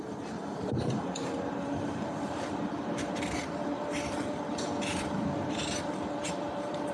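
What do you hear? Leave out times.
Lemon rubbed over a rasp grater for zest.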